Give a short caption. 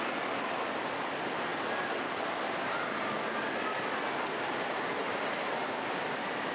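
Steady wash of crowd noise in a large, echoing shopping-mall atrium: many distant voices and footsteps blurred into one even rumble, with a couple of faint higher voices rising out of it briefly.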